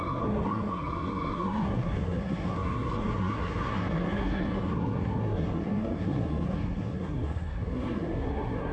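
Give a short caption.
Roller coaster train rumbling along its track, with riders screaming in long, rising-and-falling cries through much of the stretch, several of them overlapping.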